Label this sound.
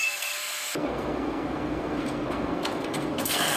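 welder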